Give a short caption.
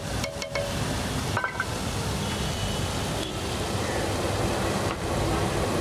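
Paneer cubes sizzling in oil on a large flat griddle (tawa), a steady hiss.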